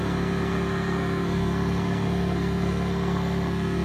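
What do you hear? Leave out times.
WEN dual-temperature heat gun running steadily: a constant motor hum under the hiss of its fan blowing hot air, warming reflective tape to soften the adhesive.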